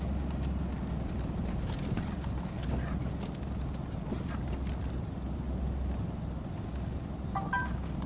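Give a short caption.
A 5-ton truck's diesel engine running, heard inside the cab while the truck manoeuvres at low speed.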